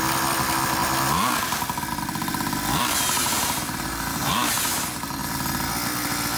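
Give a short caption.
Small two-stroke pocket bike engine running with a freshly cleaned carburetor.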